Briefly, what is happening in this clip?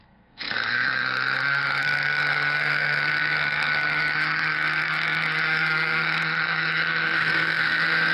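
Twin 3.3 nitro engines of a Traxxas T-Maxx RC truck.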